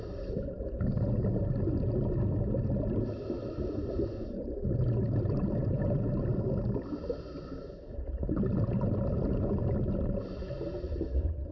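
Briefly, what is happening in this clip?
Scuba diver breathing through a regulator underwater.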